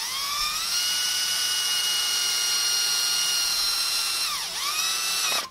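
Cordless drill boring a screw hole for an RV screen door grab handle. The motor's whine rises in pitch as it spins up and then runs steady. About four and a half seconds in it dips in pitch under load and recovers, then stops abruptly.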